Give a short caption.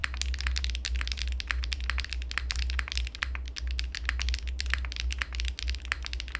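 Continuous typing on an F1-8X mechanical keyboard with factory-lubed HMX Macaron switches on POK stems, GMK Fuji keycaps and an aluminium plate over a hotswap PCB, with no foam. The keystrokes come in a dense, fast stream.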